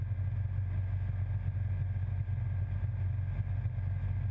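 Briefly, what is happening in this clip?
Motorcycle cruising at a steady speed on a paved road: a constant low drone of engine and wind noise, with no change in pace.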